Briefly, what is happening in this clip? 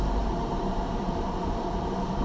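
Car engine and road noise heard from inside the cabin while driving slowly: a steady low hum that does not change.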